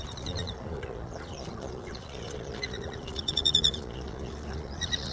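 Ornamental ducks and geese calling: drawn-out low calls throughout, with short runs of high rapid chirps, the loudest a quick series of about six about three seconds in.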